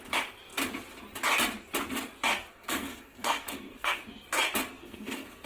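Spoon scraping and stirring sticky coconut-jaggery modak filling around a metal kadhai, in short strokes about twice a second, working the cardamom powder into one mass.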